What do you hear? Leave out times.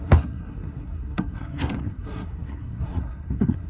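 Irregular knocks and clicks as a pike is handled against the side of a plastic fishing kayak.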